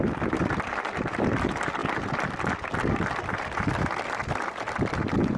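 A large crowd applauding: many hands clapping in a dense, steady patter.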